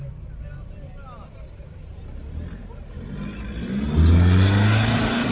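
Nissan Patrol 4x4's engine pulling the truck up out of a muddy trench: a low rumble at first, then revving harder about three seconds in and running loud for the last second and a half.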